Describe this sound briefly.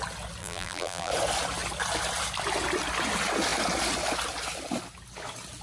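Rustling and snapping in dense forest undergrowth.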